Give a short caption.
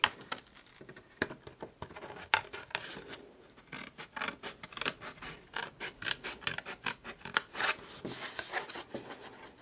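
Small curved nail scissors snipping through thick card, many short, irregular cuts, with the card rubbing and rustling as it is held and turned.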